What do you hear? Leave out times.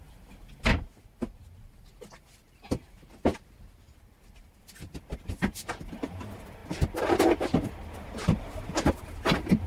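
Clicks and knocks of clothes being put away in a bedroom: wardrobe doors, clothes hangers and drawers, with clothes rustling in between.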